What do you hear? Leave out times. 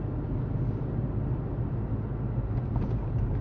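A car's engine and tyres running on a moving car, heard inside the cabin: a steady low hum over road noise.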